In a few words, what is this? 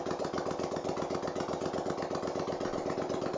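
motorcycle engine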